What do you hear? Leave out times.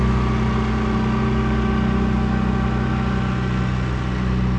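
A boat engine running steadily with a low, even drone.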